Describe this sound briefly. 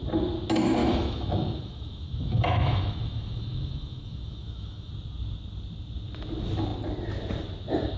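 A few short, widely spaced metal clicks and knocks from a wrench slowly tightening the screw of a ball joint separator.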